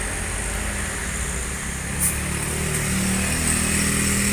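Heavy tanker truck's engine running steadily at low speed, with a motorcycle engine coming up alongside near the end. A brief sharp click about two seconds in.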